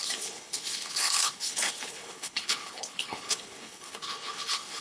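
Backing liner being peeled off double-sided tape on the bottom of a shower track: faint crackling and tearing, with a few light clicks.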